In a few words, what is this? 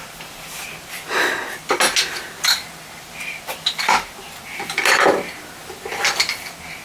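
toy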